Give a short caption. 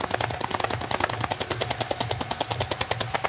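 Aerial fireworks going off in a rapid-fire barrage.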